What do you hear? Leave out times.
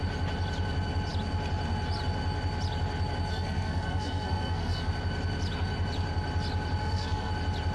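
Diesel locomotive's engine running with a steady, pulsing low rumble.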